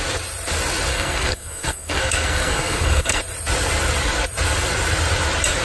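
A steady hiss from the pot of vegetables on the stove as cooked rice is spooned in, with three sharp ticks of a metal spoon against a glass bowl.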